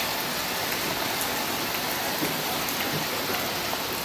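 Steady, even hiss of water, like rain falling on surfaces, with no separate drips or splashes standing out.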